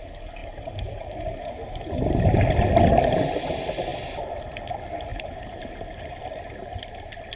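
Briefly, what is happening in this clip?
Scuba diver breathing through a regulator underwater.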